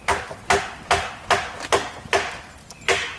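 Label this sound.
wood batoning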